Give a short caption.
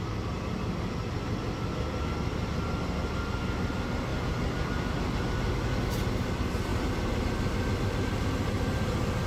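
Pacific National NR class diesel-electric locomotives running as they pull a freight train slowly past, a heavy engine rumble that grows louder as the units draw level.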